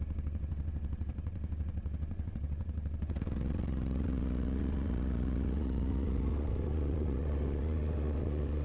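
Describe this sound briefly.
Four-wheeler (ATV) engine running.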